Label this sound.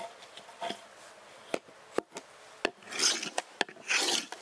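hand tool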